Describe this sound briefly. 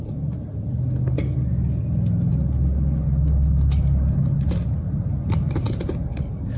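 Clear plastic shrink wrap being slit with a snap-off utility knife and peeled from a cardboard box.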